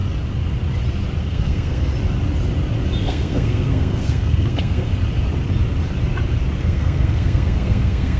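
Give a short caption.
Steady street traffic rumble from passing motorbikes and cars.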